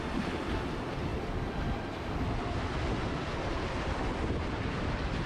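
Whitewater rapids churning close around an inflatable raft: a loud, steady rush of water with a deep rumble underneath.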